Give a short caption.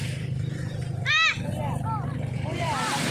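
Children's high voices calling and chattering in short bursts over the recurring hiss of small waves washing up the beach, with a low steady hum underneath.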